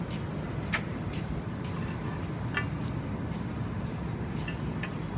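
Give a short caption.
Biomass melting furnace running with its combustion-air blower on: a steady low rumble of fan and fire as the blower brings the air up to its set volume.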